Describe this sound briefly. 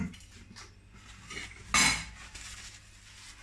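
Cutlery and a plate knocking and clinking while food is eaten.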